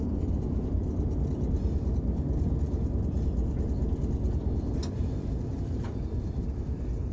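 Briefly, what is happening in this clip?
Hitachi HBU-20 diesel-electric locomotive running, heard from its cab as a loud steady rumble.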